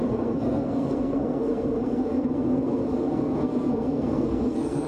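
Running noise of a Hamburg S-Bahn class 472 electric multiple unit, heard inside the passenger car as it travels along the line: a steady rumble of wheels on track, with a brief high squeal near the end.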